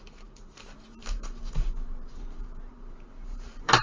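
Trading cards and a clear plastic sleeve being handled: a few soft rustles about a second in, then one sharp tap near the end.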